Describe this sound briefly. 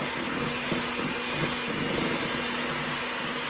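A few light clinks and knocks.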